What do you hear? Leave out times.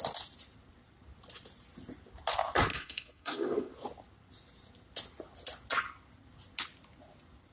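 Handling noise close to the microphone: scattered taps and clicks with short hissy rustles, irregular and separated by quiet gaps.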